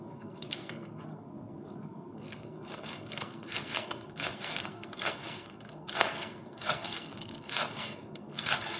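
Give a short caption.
Kitchen knife cutting on a plastic cutting board: scattered chopping strokes.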